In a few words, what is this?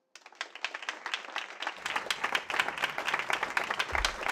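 audience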